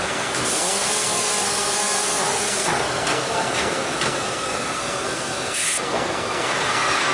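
Robotic welding cell at work: the electric drives of the KUKA robot arms and the rotating fixture whine up in pitch as they start to move, then hold steady, over constant machine noise. A burst of hiss and a few sharp clicks come in the middle.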